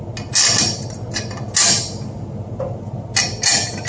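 Small metal screws clinking and tapping against a hoverkart's metal front-end frame as they are fitted through its mounting holes by hand: about six sharp, irregular metallic clinks.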